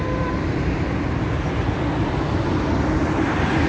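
Steady road traffic noise from passing cars and vans, growing slightly louder toward the end.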